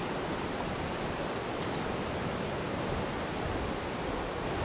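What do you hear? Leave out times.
Steady, unbroken rushing of Mantokha Waterfall's water pouring down a rock face.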